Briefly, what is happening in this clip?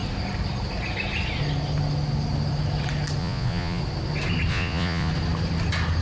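A steady high-pitched insect drone, with scattered crackles and rustles of corn husk and chewing as a gibbon eats corn on the cob.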